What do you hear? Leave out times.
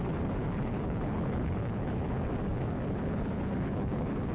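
Steady, loud, distorted rush of an RC model plane's motor and propeller mixed with wind, picked up by the plane's onboard camera microphone in flight.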